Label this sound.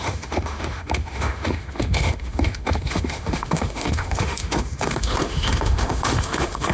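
horse hooves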